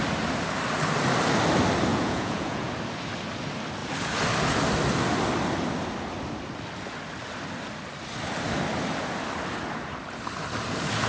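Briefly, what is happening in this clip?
Small lake waves breaking on a pebble beach and washing up over the stones.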